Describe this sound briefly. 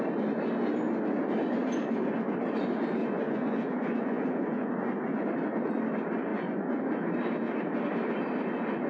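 Express train coaches running at speed through a rock tunnel, heard from an open coach doorway: a loud, steady din of wheels on rail, echoing off the tunnel walls.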